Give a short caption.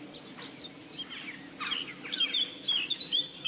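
Songbirds chirping and singing, many short high calls that come in busy flurries, over a faint steady low hum.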